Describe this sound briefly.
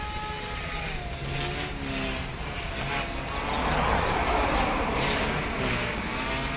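Blade 130X micro RC helicopter flying on an AEO Hummingbird 8000 kV brushless main motor.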